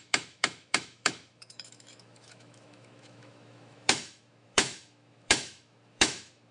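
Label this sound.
hammer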